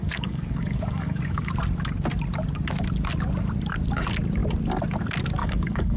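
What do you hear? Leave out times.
Hand-hauling a longline from a small outrigger boat drifting at sea: a steady low wash of water and wind against the hull, with scattered light clicks and knocks from the line, hooks and fish being handled.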